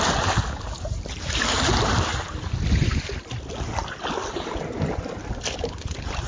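Wind buffeting the microphone over water splashing and lapping around a small paddled boat, rising and falling in uneven swells.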